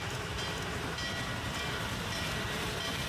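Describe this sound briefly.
Norfolk & Western 611, a 4-8-4 J class steam locomotive, approaching with its train.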